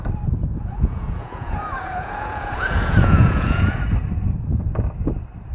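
Electric motor and gear whine of a Traxxas TRX-4 RC crawler, wavering up and down in pitch with the throttle. It is loudest about three seconds in as the truck climbs past close by, over a low wind rumble on the microphone.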